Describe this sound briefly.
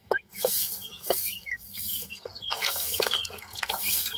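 Black francolin chicks peeping with many short high chirps while they scratch and dust-bathe in dry soil. Repeated rustling scrapes of kicked-up dirt are mixed with sharp pecking clicks.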